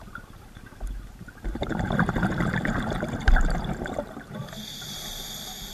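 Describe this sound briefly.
Scuba regulator breathing, heard through the camera's underwater housing.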